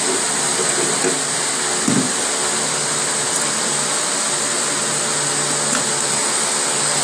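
An electric fan running steadily with a faint hum. A few light clicks of metal drawer pulls being handled on the painted wooden dresser drawers, the sharpest about a second in.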